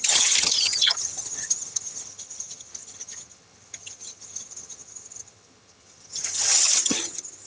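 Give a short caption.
Dry leaves, grass and twigs crunching and rustling underfoot, in two loud spells.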